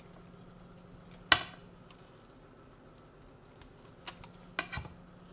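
A single sharp clink of kitchenware with a short ring about one and a half seconds in, then a few softer clicks near the end, as cooked ground-beef filling is scooped from a metal bowl onto patty dough. A faint steady hum runs underneath.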